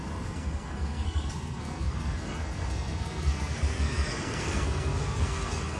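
Street traffic: cars driving slowly past close by on a narrow town street, a steady low engine and tyre rumble that grows brighter from about three and a half seconds in as a car comes alongside.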